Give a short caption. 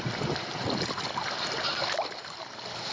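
Standing floodwater splashing and sloshing irregularly as wet leaves blocking a roadside drain are cleared.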